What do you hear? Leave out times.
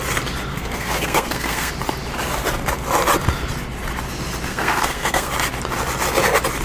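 Foam being sanded: irregular scratchy, rasping strokes of abrasive rubbing the foam of a costume piece, thinning it down so it fits.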